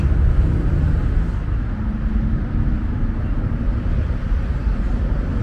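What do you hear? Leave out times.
Steady city traffic rumble: cars and buses passing on a busy street, a continuous low hum with no single standout event.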